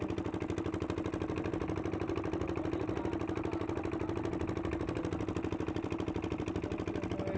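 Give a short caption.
A boat's engine running steadily at a constant speed, a loud, even hum that holds one pitch throughout.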